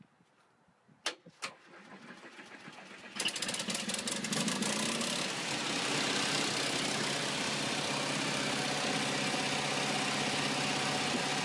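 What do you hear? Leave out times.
Small green auxiliary gasoline engine of a 1960 Ford Mister Softee ice cream step van started at its switch: a few clicks and a brief spell of cranking.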